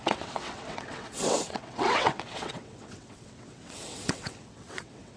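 A duffel bag's zipper being pulled in two quick strokes about one and a half seconds in, with a fainter pull later. Sharp clicks and rustling come from handling the bag.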